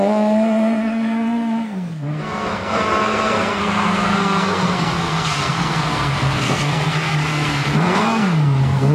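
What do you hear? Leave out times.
Lada rally car's four-cylinder engine driven hard on a gravel stage, its pitch repeatedly climbing and falling with throttle and gear changes.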